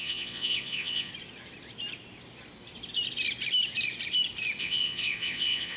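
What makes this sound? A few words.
bird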